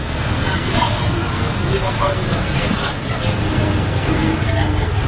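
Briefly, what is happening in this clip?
Outdoor street noise: a steady low rumble with indistinct voices talking throughout.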